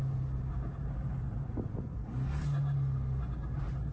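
Abarth 595's tuned 1.4-litre turbocharged four-cylinder engine and Stage 3 exhaust droning at fairly steady revs, heard from inside the cabin; it grows a little louder and higher for about a second in the middle.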